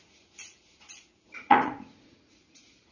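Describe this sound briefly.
Wooden rolling pin rolling out dough on a wooden board.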